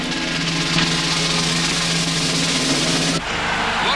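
Orchestra with a timpani roll on a held low chord, swelling in a crescendo and cutting off abruptly about three and a half seconds in.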